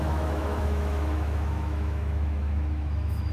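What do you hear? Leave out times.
Metrolink diesel commuter train passing close by.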